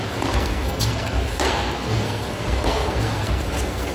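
Tennis ball being struck back and forth in a practice rally: four sharp pops of ball on racquet strings and court, about one every second and a quarter, echoing in the indoor hall. The loudest is the forehand near the end. A steady low hum of the arena runs underneath.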